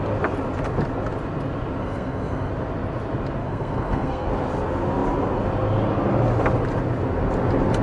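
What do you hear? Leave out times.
A car driving in city traffic: steady engine and tyre noise.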